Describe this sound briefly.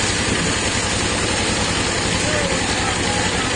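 Sawmill band saw running steadily.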